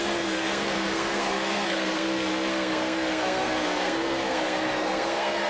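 Supercharged engine of a two-wheel-drive pulling truck held at full throttle while dragging a weight-transfer sled, a loud steady high-pitched drone whose pitch wavers slightly about four seconds in.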